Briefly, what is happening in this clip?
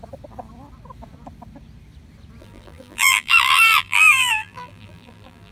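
Roosters crowing.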